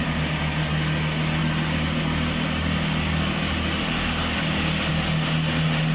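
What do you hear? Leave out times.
Great Western Railway Class 165 diesel multiple unit pulling out and passing, its underfloor diesel engines running steadily under a haze of wheel and rail noise.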